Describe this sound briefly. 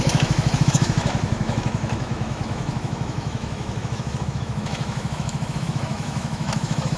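Motorcycle engine running steadily at low speed as it pulls the beam of a wooden kolhu oil press round and round, turning the press in place of a bullock.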